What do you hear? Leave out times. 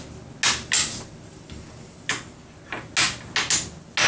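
Small hard test pieces being picked up and set down on a tabletop: a series of sharp clicks and knocks.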